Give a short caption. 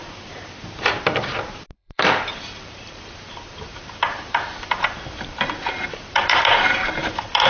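Irregular metallic clicks, clinks and knocks as the aluminum work table and its adjustment bolt are handled and fitted onto an unpowered 1x30 belt sander.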